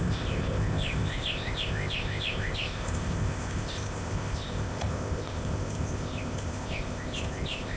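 A songbird sings a phrase of about seven quick, falling, whistled notes, twice, over a steady low outdoor rumble. A single sharp click comes about halfway through.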